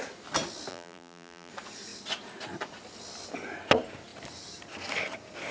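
Camera handling noise as the camera is moved and set down: a few sharp knocks, the loudest about three and a half seconds in, with rustling and hiss between. The engine is not running.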